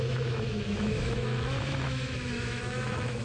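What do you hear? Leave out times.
Traxxas Aton quadcopter's electric motors and propellers whining, heard from a camera mounted on the drone itself.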